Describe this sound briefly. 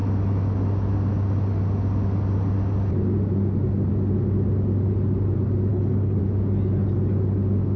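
Cabin drone of an ATR 42-600 turboprop airliner in cruise: its propellers and engines give a steady, loud low hum over a rushing noise.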